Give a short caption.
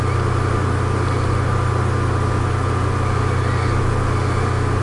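Low, steady hum with a faint hiss and a thin steady tone above it: background tone of the recording.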